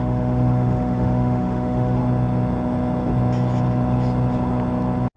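Outboard motor running steadily at cruising speed, heard from on board the aluminium boat it is pushing, with an even engine hum and water noise. It cuts off suddenly near the end.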